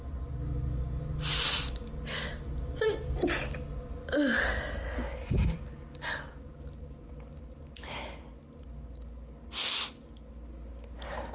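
A woman sneezing repeatedly: a string of separate sneezes, some with a short voiced catch of breath leading into them, the strongest about four seconds in.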